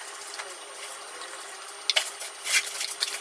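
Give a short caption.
Wooden chopsticks clicking and scraping against a small frying pan as soft egg is stirred and spaghetti is laid on top, with light cooking noise from the pan.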